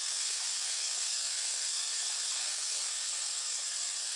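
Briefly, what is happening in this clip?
Steam hissing steadily out of a stovetop pressure cooker's valve as the pressure is let off by hand.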